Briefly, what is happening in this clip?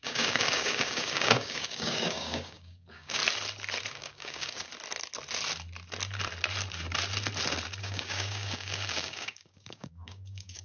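Plastic packaging being handled and opened: a clear plastic bubble-wrap bag crinkles and tears. The sound comes in irregular bursts with short pauses between them.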